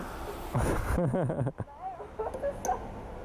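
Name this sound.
voice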